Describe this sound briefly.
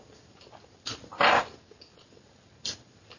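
Two people eating curry-coated boiled eggs.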